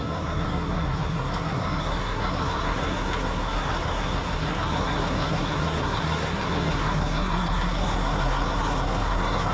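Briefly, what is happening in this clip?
1988 Mack DM690S water truck's diesel engine idling steadily.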